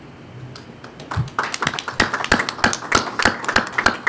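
Audience applauding at the close of a talk, starting about one and a half seconds in, with separate hand claps standing out.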